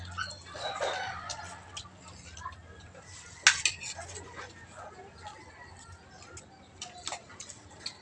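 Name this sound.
cutlery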